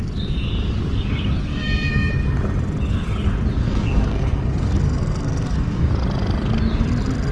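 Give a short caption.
Cat purring loudly and steadily while being stroked on the head, a contented purr.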